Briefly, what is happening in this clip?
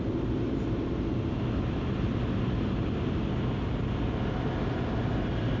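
Automatic car wash spraying water over the car's roof and moonroof glass, heard from inside the cabin.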